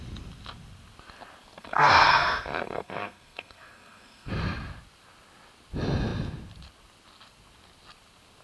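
Three breathy exhalations like heavy sighs, close to the microphone, about two, four and a half, and six seconds in; the first is the loudest. A few faint clicks lie between them.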